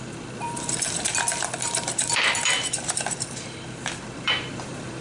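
Wire whisk clinking and scraping against the sides of a ceramic mixing bowl as an egg mixture is stirred, in irregular clicks with a few louder knocks about halfway and near the end.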